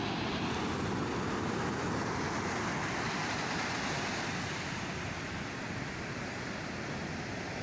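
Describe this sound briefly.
Ocean surf breaking on a sandy beach in a rough sea, a continuous wash that swells and eases.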